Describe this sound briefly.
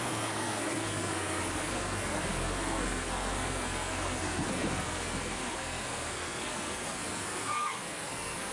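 Waterfall rushing.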